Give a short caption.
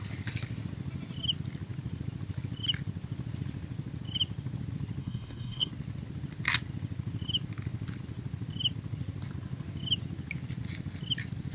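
Steady high-pitched drone of insects such as crickets.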